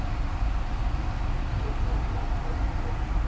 all the mornings of the ... - jan 24 2013 thu
24 January 2013, 08:24